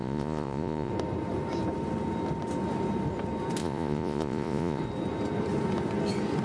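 Cabin noise of an Airbus A320neo decelerating along the runway just after landing, spoilers raised: a steady rumble with a thin steady whine over it.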